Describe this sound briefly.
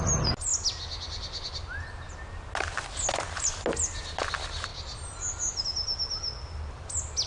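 Small birds chirping and singing in woodland.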